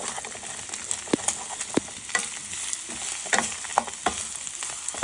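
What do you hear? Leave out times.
Chicken pieces and sliced onions sizzling in oil in a frying pan, with irregular sharp knocks and scrapes as a wooden spatula stirs them.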